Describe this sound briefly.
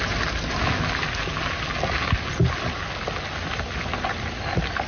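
Light rain falling, with scattered drips and taps.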